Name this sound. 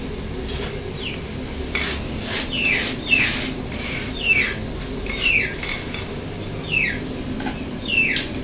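bird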